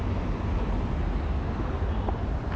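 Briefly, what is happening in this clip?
City street traffic: a steady mix of passing vehicles and low rumble.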